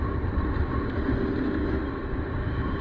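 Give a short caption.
A 50cc motorbike's small engine running as it rides along a road, with wind rumbling on the microphone.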